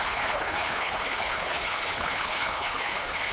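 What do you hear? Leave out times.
Class 43 High Speed Train running through at speed.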